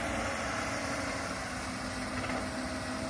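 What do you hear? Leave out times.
Komatsu tracked excavator's diesel engine running steadily as the machine digs and swings, its pitch shifting a little with the load.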